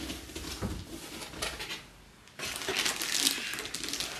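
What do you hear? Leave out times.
Clear plastic bag crinkling and rustling as a large boxed doll and its moulded packing insert are handled and pulled out of a cardboard box, with cardboard scraping and knocking. It starts with a few quiet handling noises.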